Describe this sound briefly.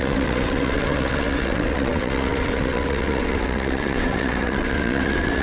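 Small electric RC car heard from a camera mounted on it while it races: a motor whine that rises and falls in pitch with the car's speed, over a loud, steady rumble of the running car.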